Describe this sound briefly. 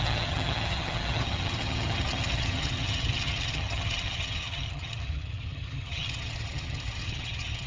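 Wind rushing over the camera's microphone while riding an air-cooled 250 cc motorcycle at speed, with the engine running underneath.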